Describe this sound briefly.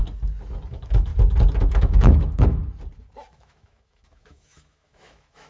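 Metal door knob rattled and twisted hard, the door knocking in its frame.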